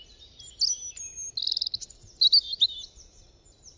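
Birdsong: high chirps and whistles, with a fast trill about one and a half seconds in, thinning out and fading near the end.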